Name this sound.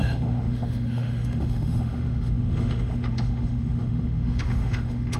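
screwdriver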